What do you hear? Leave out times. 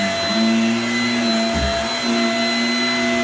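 Upright vacuum cleaner running on carpeted stairs: a steady high motor whine over a lower hum that wavers and dips as the head is worked over the treads.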